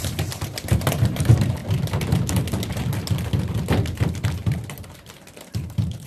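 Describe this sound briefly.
Body percussion from a group of children.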